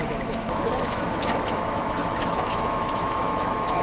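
Cold press oil expeller running steadily while pressing ajwain (carom seed). A steady high tone joins the machine noise less than a second in, with scattered light ticks over it.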